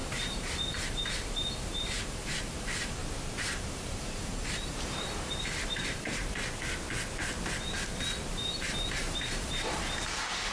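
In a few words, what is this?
pencil on paper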